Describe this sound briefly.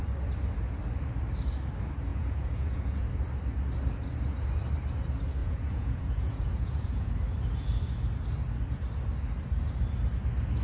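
Sunbirds chirping: rapid, high, thin chirps repeated throughout, over a low outdoor rumble.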